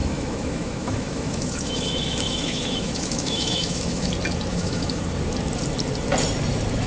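Oil sizzling and crackling on a hot iron tawa as a paratha shallow-fries under a flat metal spatula, with one sharp knock near the end.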